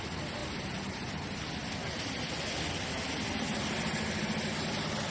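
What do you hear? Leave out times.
Steady noise of street traffic on a busy city road, with indistinct voices.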